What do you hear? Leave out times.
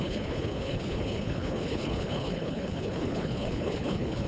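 Cessna 172's piston engine and propeller running steadily in flight, heard from a camera mounted outside under the wing: an even, unchanging drone.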